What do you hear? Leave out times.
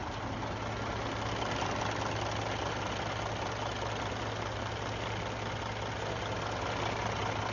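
2000 International 9900i semi truck's diesel engine idling steadily with a constant low hum.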